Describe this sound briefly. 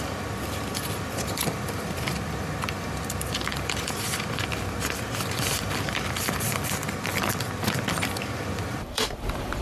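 Clear plastic binder sleeves and paper postcards being handled, with repeated crinkling and rustling and small taps as cards are slid into the pockets.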